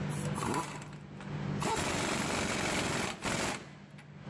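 Impact wrench hammering a castellated nut down onto a steering-linkage ball stud. It runs in one long burst about one and a half seconds in, then a short second burst.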